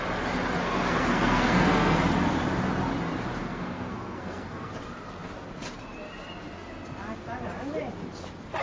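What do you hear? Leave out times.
Street ambience: a vehicle passes on the road.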